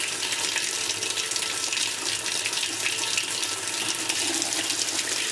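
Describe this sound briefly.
Water pouring from the fill inlet of an Admiral (Whirlpool) belt-drive top-load washer into its tub as the diagnostic self test opens the fill valves.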